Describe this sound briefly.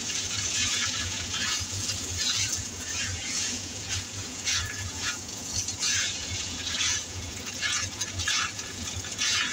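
A plastic spatula stirring and tossing spaghetti with meat sauce in a nonstick frying pan.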